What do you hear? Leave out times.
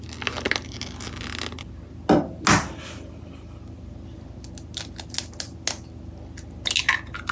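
Kitchen handling sounds.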